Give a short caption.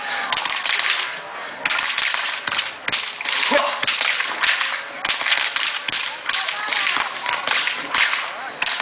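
Two whips cracked one after the other in quick, rhythmic runs.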